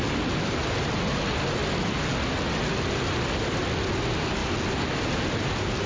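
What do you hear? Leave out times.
Wind rush and engine noise of a Sonex light aircraft, heard from a camera mounted outside on the plane, through final approach and the landing rollout.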